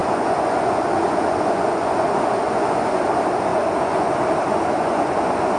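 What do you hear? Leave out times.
Mountain stream rushing over rock rapids: a loud, steady wash of whitewater.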